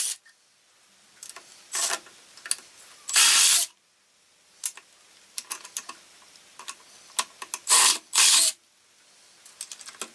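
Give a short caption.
DeWalt 18 V cordless impact driver hammering in several short bursts.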